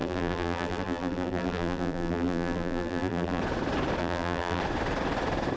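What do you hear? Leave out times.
Helicopter in steady flight, heard from inside its open-door cabin: loud, unbroken rotor and engine noise with a thin, steady high whine over it.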